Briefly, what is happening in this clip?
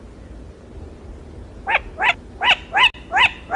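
Demoiselle cranes calling.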